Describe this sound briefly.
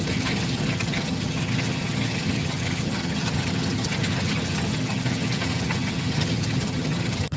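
Mayao fish pieces frying in a little cooking oil in a nonstick pan: a steady sizzling hiss, with a constant low hum underneath.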